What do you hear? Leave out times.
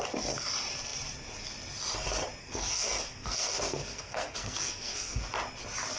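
Hands mixing and kneading soft mandazi dough in a plastic basin: faint, irregular scuffs and soft pats.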